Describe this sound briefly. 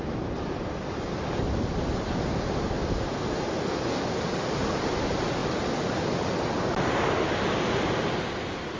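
Ocean surf breaking and washing up the beach, with wind buffeting the microphone.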